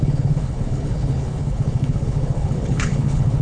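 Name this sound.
motor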